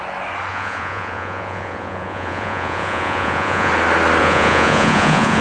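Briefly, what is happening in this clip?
Škoda Fabia rally car's engine revving hard, its note swinging up and down again and again through gear changes and lifts. After a break the engine runs steadier.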